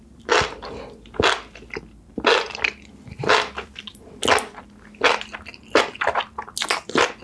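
Close-miked eating of sauce-coated enoki mushrooms: a loud bite at the start, then wet, crunchy chewing about once a second, a little quicker near the end.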